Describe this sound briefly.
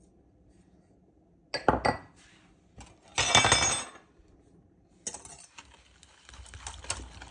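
Wire whisk beating sugar into melted butter in a stainless steel saucepan, its metal wires scraping and clinking against the pan in two long stretches with a short pause between.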